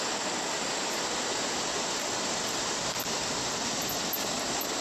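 Steady, even background hiss with no words, broken by a few faint clicks about three seconds in and near the end.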